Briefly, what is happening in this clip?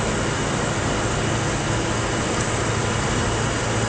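Scania R620 truck's 16-litre V8 diesel running steadily under way, a low even drone heard from inside the cab.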